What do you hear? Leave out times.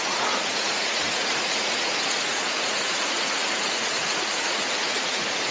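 Steady rush of the Bovska Skaklya waterfall, a tall two-tier mountain fall, with a few faint short knocks.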